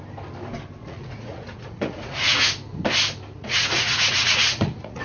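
Three rough rubbing strokes, about two, three and four seconds in, the last lasting about a second, over a steady low hum.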